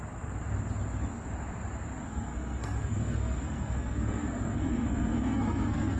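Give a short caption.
Steady, high-pitched insect chirring, like crickets, under a low outdoor rumble.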